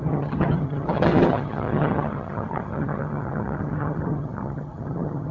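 Rolling thunder with rain, starting suddenly and loudest about a second in, then rumbling on more steadily.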